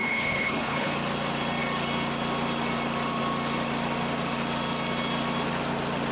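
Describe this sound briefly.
Norwood portable band sawmill running, its engine and band saw head holding a steady drone.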